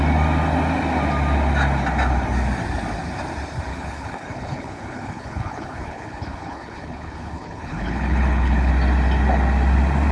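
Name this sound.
reach stacker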